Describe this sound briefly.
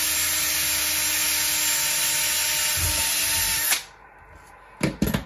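Cordless drill boring into a plastic pipe coil former.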